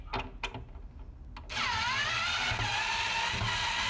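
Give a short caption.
Electric drill-driver backing out the screws that hold a CRT television's picture tube to its cabinet.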